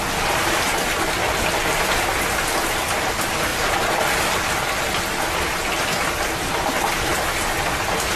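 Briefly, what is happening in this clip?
Steady rain falling, an even dense patter of drops, with now and then a single sharper drop striking close by.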